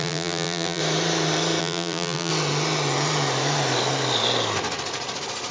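Outlaw farm-class pulling tractor's diesel engine running at high revs under full load, with a strong steady hiss over it. About three quarters of the way through, the pitch sags and the engine note drops away as the driver lets off at the end of the pull.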